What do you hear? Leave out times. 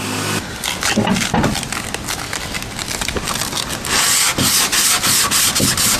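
Hand sanding along a laminated curved wooden skirting board.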